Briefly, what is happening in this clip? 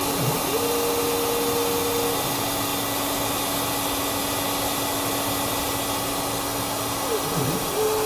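DIY CNC router milling a circuit board: the spindle motor runs steadily throughout.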